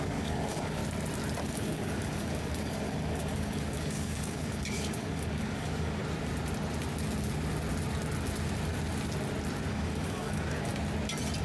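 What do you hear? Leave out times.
Folded egg roti sizzling steadily in oil on a flat metal griddle.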